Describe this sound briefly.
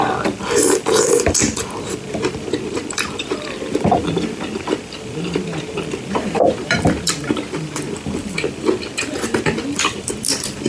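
Close-up eating sounds of snow crab: wet chewing and lip-smacking of the meat, with scattered short cracks and clicks from crab shells handled by hand.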